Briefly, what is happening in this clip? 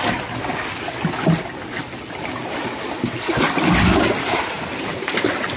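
Wind buffeting the microphone over surf on a rocky shore, with scattered sharp clicks and knocks.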